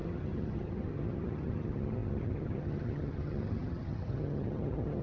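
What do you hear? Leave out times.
Paramotor engine and propeller running steadily in flight, a constant droning note.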